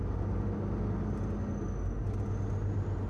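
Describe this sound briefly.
Semi-truck's diesel engine running steadily while driving at low speed, its low hum shifting slightly in pitch as it goes.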